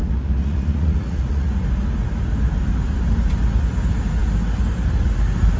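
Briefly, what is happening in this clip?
Steady low rumble of a car driving through city traffic: engine and tyre noise that swells slightly now and then with speed.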